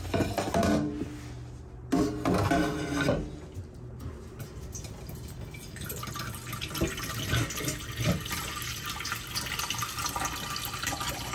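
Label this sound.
running water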